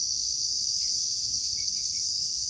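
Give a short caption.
A steady, high-pitched insect chorus that drones on without a break, with a few faint short chirps here and there.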